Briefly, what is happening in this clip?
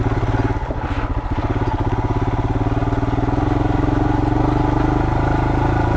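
Royal Enfield Himalayan's 411 cc single-cylinder engine running as the motorcycle is ridden steadily along a dirt trail, its note wavering a little with the throttle, heard through a helmet-mounted mic.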